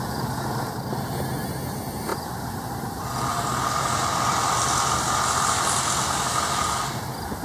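Alco S1 diesel switcher running at low throttle as it pulls a short passenger train slowly past, a steady low diesel rumble. For about four seconds in the middle a steady hiss and a thin high whine rise over it, then fade.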